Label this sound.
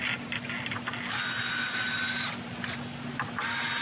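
power drill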